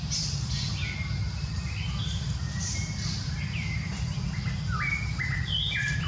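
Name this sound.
bird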